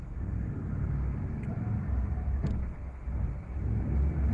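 Engine of a bogged four-wheel drive working under load, heard from inside the cabin, as it is driven in soft sand while it winches itself out. The low rumble grows louder towards the end.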